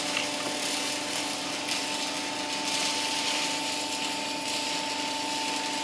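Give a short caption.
16-ton swing-arm cutting press's hydraulic pump motor running with a steady hum.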